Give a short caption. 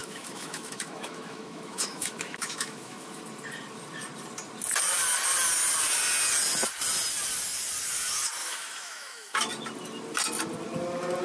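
Hand work on wood.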